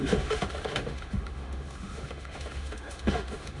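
A starfish's hard, spiny skin crackling and snapping as it is pried apart by hand: a cluster of crackles in the first second and one sharp crack a little after three seconds in.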